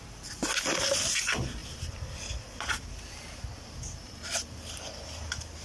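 A cat pawing and clawing at a cardboard tube, making light scrapes and scuffs. A short burst of rustling noise comes about a second in, and a few faint clicks follow.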